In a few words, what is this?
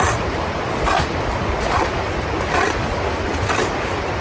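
snow shovel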